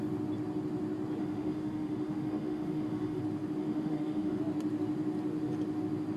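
Airliner cabin noise during taxi: the engines hold a steady hum with a constant droning tone, heard from inside the cabin by the wing. A short squeak rises then falls in pitch near the end.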